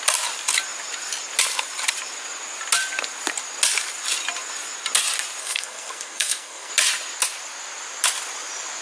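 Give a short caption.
A hand tool striking again and again.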